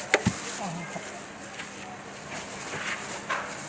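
Street-stall background of indistinct voices and general noise, with two sharp knocks in quick succession just after the start.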